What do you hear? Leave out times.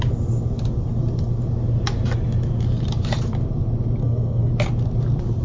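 Irregular small clicks and scrapes of a flathead screwdriver prying a brittle plastic bezel off a car speaker, over a steady low hum.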